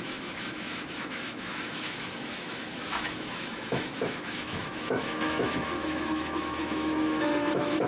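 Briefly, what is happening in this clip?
A gloved hand rubbing the bottom of a frying pan, in quick repeated strokes.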